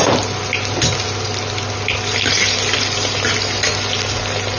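Sliced onions frying in hot mustard oil in a pressure cooker: a steady sizzle. A metal ladle clinks against the pot a few times as they are stirred.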